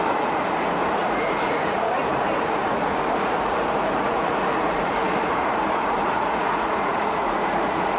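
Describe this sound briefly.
Docklands Light Railway B2007 Stock train running through a tunnel, heard from inside the car: a steady rumble of wheels on rails under a whine.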